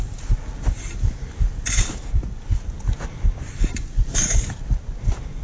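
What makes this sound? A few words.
footsteps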